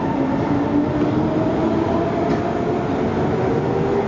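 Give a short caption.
Singapore North South Line MRT electric train running on an elevated viaduct. The electric traction motors give a whine that climbs steadily in pitch as the train gathers speed, over a running rumble with a few faint clicks.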